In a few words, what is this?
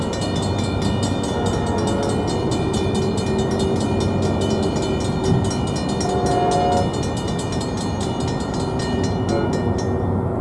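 train horn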